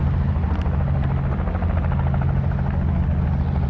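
Helicopter running nearby: a steady, loud drone with a fast rotor beat.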